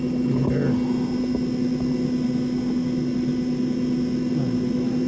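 Pit Boss Copperhead vertical pellet smoker running during start-up: its fan gives a steady, even hum. One sharp click about half a second in.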